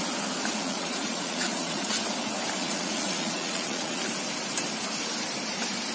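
Steady city street noise, the hiss of passing traffic, with a single sharp click about two seconds in.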